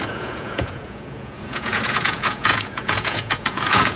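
Footsteps on a wooden dock: a run of irregular knocks and scuffs, with one louder knock near the end.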